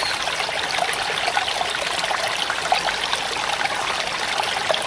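Steady patter and trickle of water running and dripping down a mossy rock wall into a pool.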